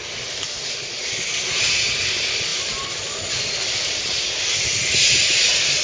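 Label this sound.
steam locomotive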